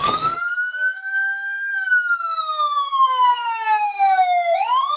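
Police car siren wailing: a slow rise, a long slow fall in pitch, then a quick rise again near the end. A noisy rush carried over from before cuts off about half a second in.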